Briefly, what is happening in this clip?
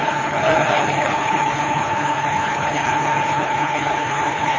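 Electric motor and hydraulic pump of a crane's power pack running with a steady whine, driving the boom and grab.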